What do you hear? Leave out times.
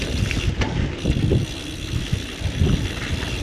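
Intense Recluse mountain bike ridden fast down dirt singletrack.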